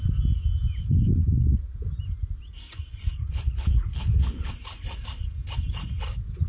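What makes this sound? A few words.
electric motor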